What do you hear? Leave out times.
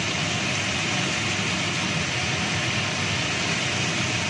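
Chicken pieces and spice paste sizzling steadily in a wok, stirred with a wooden spatula.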